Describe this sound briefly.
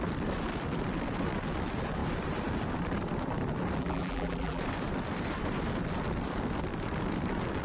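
Steady wind rushing over a phone microphone on a moving two-wheeler, with the bike's engine running underneath.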